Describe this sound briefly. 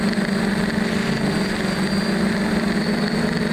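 DJI F550 hexacopter's six brushless motors and propellers humming steadily, recorded by the camera on board.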